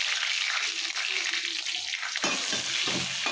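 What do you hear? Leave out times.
Whole spices (black cardamom, cloves, cinnamon and bay leaves) sizzling in hot oil in a kadhai, a steady frying hiss as the spices temper.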